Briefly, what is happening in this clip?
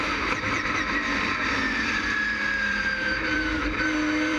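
LS6 V8 of a race stock car running hard, heard from inside the stripped cockpit.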